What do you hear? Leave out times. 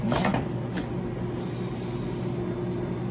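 A steady hum of kitchen machinery, with a few sharp taps and knocks of a knife and hands on a plastic cutting board as fish fillets are handled.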